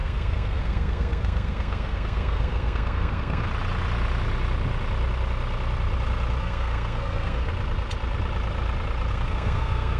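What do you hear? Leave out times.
1969 John Deere 820's 2.5-litre three-cylinder diesel engine running steadily as the tractor pulls a two-furrow mounted plough through the ground.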